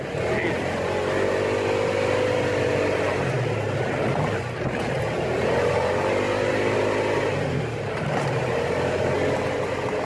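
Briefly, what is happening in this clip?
Off-road vehicle's engine running under way, revving up and falling back again and again as the throttle is worked over uneven ground.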